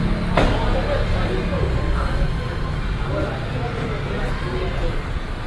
Ln., Guangming St., Yuanlin City - Walking in a small alley
Walking in a small alley